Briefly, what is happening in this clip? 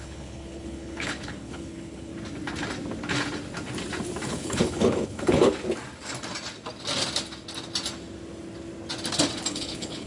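Cat 308 mini excavator's diesel engine running steadily as the machine works, with several bursts of clanking and cracking as the bucket and thumb handle brush and a log.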